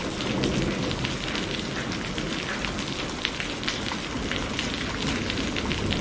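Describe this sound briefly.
Steady rain falling.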